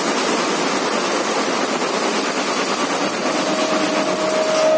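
Multi-head computerized embroidery machine running, a loud, steady, dense mechanical noise from its many stitching heads. A steady tone joins about three and a half seconds in.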